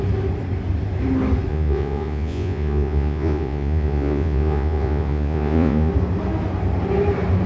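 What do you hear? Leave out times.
Loaded coal train's hopper wagons rolling past close below: a steady rumble of wheels on rail with a constant hum and a few faint clicks.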